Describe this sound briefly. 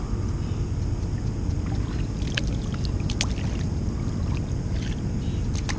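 Kayak paddle dipping and splashing in calm water.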